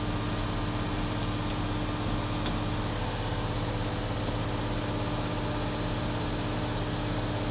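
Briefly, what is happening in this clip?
Mobile crane's diesel engine running steadily while it holds a sailboat in its slings, a constant low rumble with a steady hum.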